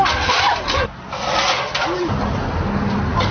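Aluminium extension ladder being lifted off its wall hooks and carried, with repeated knocks and clatter over a noisy rustle, and brief muffled voices.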